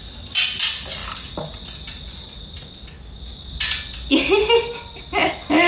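A few sharp knocks and clicks of the metal rack tubes and fittings being handled during assembly, then, from about four seconds in, a person's voice in short wordless sounds, laughter-like.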